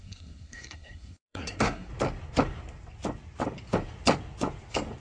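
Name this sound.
mortar and pestle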